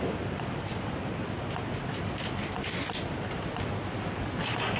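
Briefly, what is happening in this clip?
Light, irregular clicks and taps of small metal parts knocking together: filing buttons being handled and fitted over a threaded stud on a brass rod end.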